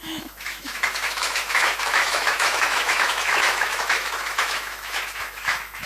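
Audience applauding: the clapping builds about half a second in, is loudest around the middle, then dies away near the end.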